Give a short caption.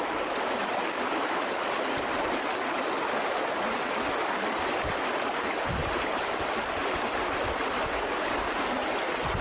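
Shallow stream rushing steadily over rocks, an even, unbroken water noise.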